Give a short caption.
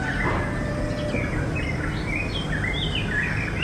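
Birds calling: many short chirps and whistled, sliding notes overlapping throughout, over a steady low background noise.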